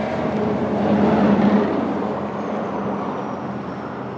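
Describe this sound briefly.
1951 Ford F1 pickup with a Ford 4.6L three-valve V8 driving slowly at low speed.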